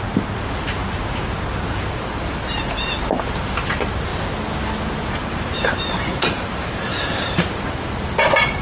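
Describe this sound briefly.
Outdoor background with insects chirping steadily, broken by a dozen or so scattered sharp knocks and clicks of wood and tools being handled.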